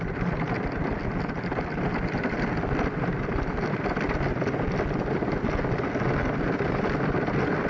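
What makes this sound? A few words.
cart wheels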